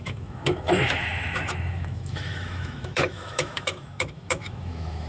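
Sharp metal clicks and clinks of needle-nose pliers and a steel brake spring against a drum-brake shoe and backing plate as the spring is stretched and hooked into place, about eight clicks with the loudest a little past halfway, over a low steady hum.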